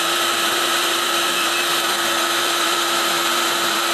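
Electric heat gun blowing steadily: a rush of air with a constant fan hum and whine. It is heating a part so that a bearing slips on by heat.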